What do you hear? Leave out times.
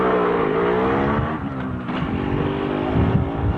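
Motorcycle engine pulling away and accelerating.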